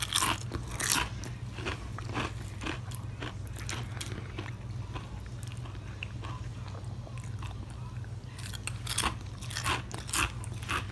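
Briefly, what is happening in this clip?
Close-up crunching and chewing of Quest protein chips, in three bouts of sharp crunches.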